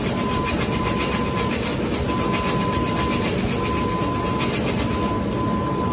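Whole nutmeg being grated on a handheld rasp grater: quick, rhythmic dry scraping strokes that die away about five seconds in.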